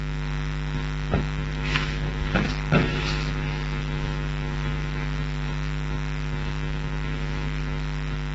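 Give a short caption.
Steady electrical mains hum.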